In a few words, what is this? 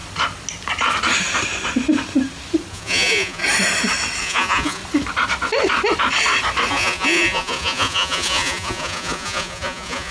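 dog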